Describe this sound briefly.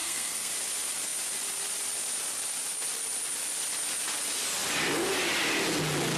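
Twin-turbocharged 632 cubic inch big-block Chevy V8 running on a test stand, taken through a full-throttle pull.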